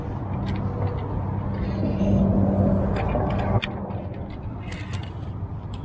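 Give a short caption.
Via ferrata carabiners clinking and scraping against the steel safety cable and iron rungs as a climber moves along the rock face: irregular sharp metallic clicks through the whole stretch.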